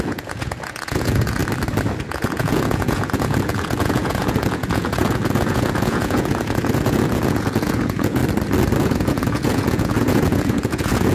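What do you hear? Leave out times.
Bolognese-style fireworks battery firing.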